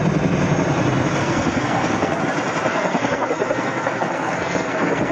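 Boeing Chinook HC.4 tandem-rotor helicopter flying overhead: the rapid, loud beat of its two rotors' blades over the steady noise of its twin turboshaft engines.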